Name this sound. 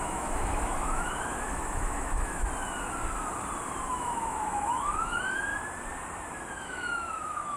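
siren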